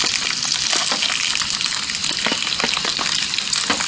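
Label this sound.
rain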